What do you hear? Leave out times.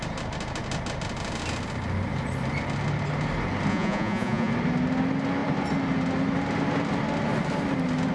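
Volvo B10BLE bus's rear-mounted engine and cooling fan, heard from inside the saloon, running loud.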